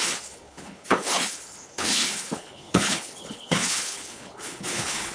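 A broom sweeping wood shavings across a concrete floor. There are about six quick strokes roughly a second apart, each a short swish that starts sharply and fades.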